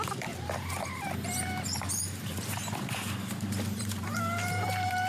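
Domestic hen clucking in short calls, then a longer drawn-out call near the end, with scattered small clicks. The track is sped up, so the calls sound higher and quicker than normal.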